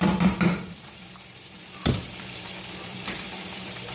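Metal spoon knocked three times in quick succession against a nonstick frying pan as butter is dropped in, then one more knock about two seconds in. Underneath, butter starting to sizzle faintly as it melts in the hot pan.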